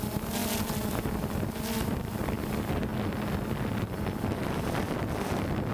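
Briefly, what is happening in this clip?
DJI Phantom 2 quadcopter's motors and propellers humming steadily, picked up by the camera mounted on the drone.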